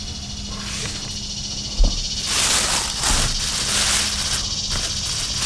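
Steady high chirring of insects, with a knock about one and a half seconds in followed by a couple of seconds of rustling handling noise.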